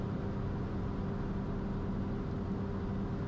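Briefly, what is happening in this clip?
Mini John Cooper Works GP (R53), with its supercharged 1.6-litre four-cylinder, driven at high speed: a steady engine drone under heavy road and wind noise.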